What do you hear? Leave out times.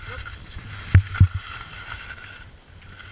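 Skis sideslipping on hard-packed snow, their edges scraping steadily. Sharp knocks cut through it.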